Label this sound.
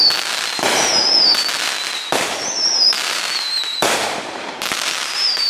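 fireworks cake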